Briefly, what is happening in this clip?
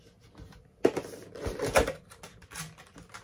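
Plastic and paper packaging of a Pokémon card collector tin being opened and handled: crinkling and tearing rustles.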